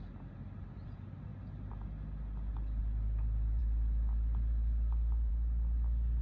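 Low rumble inside the cabin of an Airbus A320 during pushback. About one and a half seconds in it swells to a loud, steady low drone as an engine begins to start.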